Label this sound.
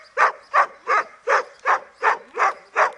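dog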